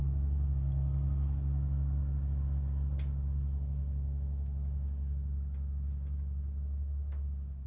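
Steady low engine rumble that fades out near the end, with a few faint clicks of pliers working a plastic taillight bulb socket.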